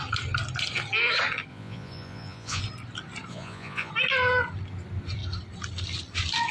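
Indian ring-necked parakeet mimicking a cat's meow: two short meow-like calls, about one second and about four seconds in, with faint clicks between them.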